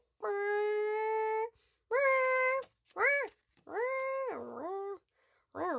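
A child's voice singing a short wordless tune of about five notes: two long steady notes, a short one, one that drops in pitch, then a wavering up-and-down note near the end.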